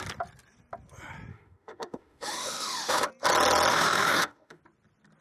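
Power drill driving screws through a wooden owl nesting box into a tree trunk in two runs of about a second each, the second the louder. The runs are preceded by a few light knocks and rustles of handling.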